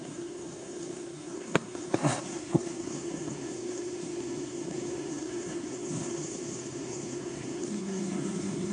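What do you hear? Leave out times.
Automatic car wash machinery running with a steady motor hum.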